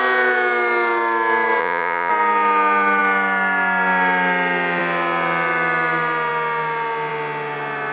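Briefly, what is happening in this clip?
ACA Cyclone dual-tone outdoor warning siren, running without its top lid, sounding a steady two-tone chord.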